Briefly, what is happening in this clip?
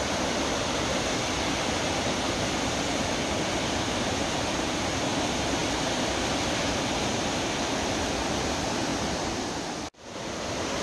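Steady rushing of Mallalli Falls, a tall multi-tiered waterfall, heard as an even roar of falling water.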